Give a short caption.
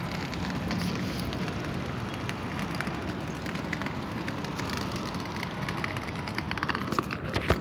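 Outdoor city-square ambience: a steady hum of distant traffic and wind on the phone's microphone.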